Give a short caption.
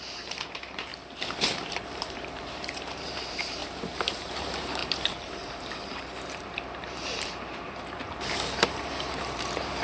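Close-miked eating of doi fuchka, yogurt-filled crisp puris: wet chewing and crunching, with small clicks of steel spoons against foil plates.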